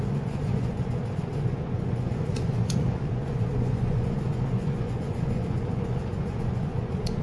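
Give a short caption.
Small DC gear motor running steadily, a low, even hum from the motor and its gearbox. A few light clicks come through over it.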